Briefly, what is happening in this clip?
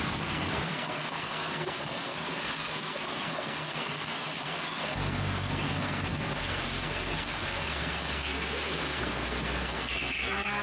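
A farm animal calling in the background.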